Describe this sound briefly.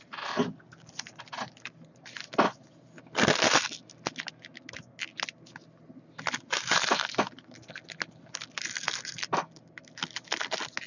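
Foil trading-card pack wrappers crinkling and crackling in the hands, in irregular bursts with short pauses between.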